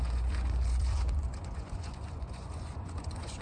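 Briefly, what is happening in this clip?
Crunchy eating: bites and chewing of fried food from a mixed-fry bento, with scattered small crackles.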